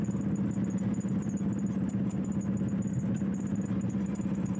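A vehicle's engine running steadily with a fast, even pulsing hum, heard from inside the moving vehicle.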